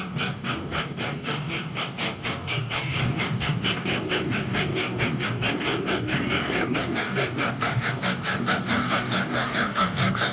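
Simulated steam-locomotive exhaust from an ESU LokSound V4.0 sound decoder in an Oxford Rail Adams Radial 4-4-2T 00-gauge model, played through the model's small speaker: a fast, even chuffing, several beats a second, that grows a little louder as the engine runs past.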